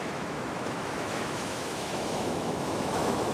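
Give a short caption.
Ocean surf breaking on a beach, a continuous wash of waves that swells louder a few times and eases between, with some wind on the microphone.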